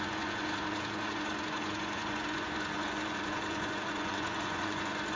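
South Bend Heavy Ten lathe running under power, its two-speed three-phase motor and gear train giving a steady, even hum. There is one sharp click right at the start as the apron's cam-style clutch is worked.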